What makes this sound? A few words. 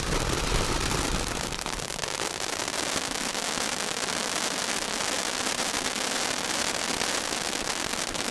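fountain firework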